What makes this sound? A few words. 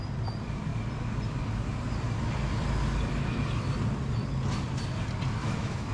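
street traffic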